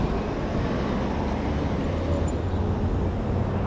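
City street traffic: a steady low rumble of motor vehicles, with an engine hum growing firmer from about halfway through.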